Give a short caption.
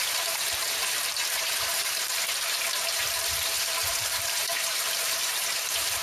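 Rain falling on a car's windshield: a steady hiss of drops with small ticks scattered through it, over a faint steady hum.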